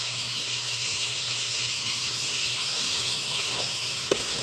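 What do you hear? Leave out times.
Food sizzling as it fries in oil in a metal pot, with a steady hiss. It is stirred with a metal spoon that now and then knocks and scrapes against the pot in short sharp clicks.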